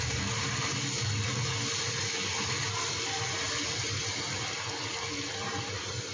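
Tomato sauce cooking in a non-stick wok while it is stirred with a silicone spatula: a steady hiss that slowly grows quieter.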